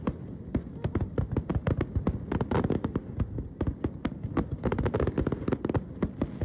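Fireworks display: aerial shells bursting in a rapid, irregular string of sharp bangs, several a second, overlapping one another.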